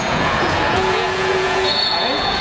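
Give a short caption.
Basketball stadium din: many voices talking with basketballs bouncing on the hardwood court.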